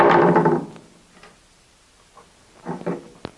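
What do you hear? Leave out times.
Small clicks and taps of a screwdriver and wire ends being worked into the screw terminal block of a pulse width modulator module.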